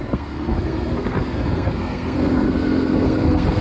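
Small motor vehicle's engine running steadily while riding over a dirt road, with wind buffeting the microphone.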